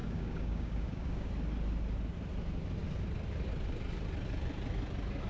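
Street traffic stuck in a jam: car and truck engines running close by, a steady low rumble.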